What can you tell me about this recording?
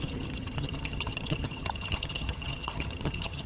Soundscapes > Nature
Moss Movement with Bird Resonance
A recording of the sounds that moss makes inside itself. A distant bird can be heard resonating as well. Recorded using a Metal Marshmellow Pro contact mic and a Zoom F3 field recorder.
ambient, bird, contact-mic, field-recording, forest, moss, nature, plants, sound-design, woods